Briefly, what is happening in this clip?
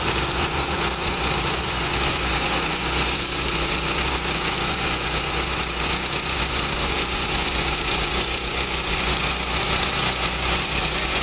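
John Deere backhoe loader's diesel engine running steadily and loudly close by while it tows a loaded boat trailer up the ramp.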